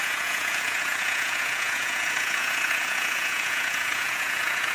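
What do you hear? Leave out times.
Homemade piston air compressor, a small DC motor driving a syringe piston, running steadily while pumping air into a balloon.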